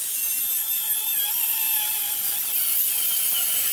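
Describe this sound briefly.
Angle grinder with a thin cut-off disc cutting through steel bar stock clamped in a vise.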